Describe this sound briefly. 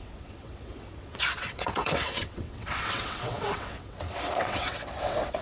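Paper handling from turning the page of a picture book.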